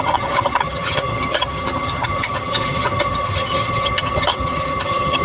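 Irregular small clicks and taps of plastic gears and metal parts being handled and fitted into an orbital washer transmission's gear housing, over a steady faint hum.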